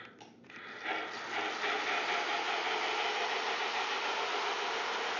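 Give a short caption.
Lionel model train running on the track.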